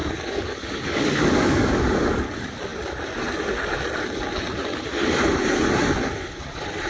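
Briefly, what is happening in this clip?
Snowboard sliding over groomed corduroy snow, a loud steady rush of board scrape mixed with wind on the microphone, dipping briefly a few times.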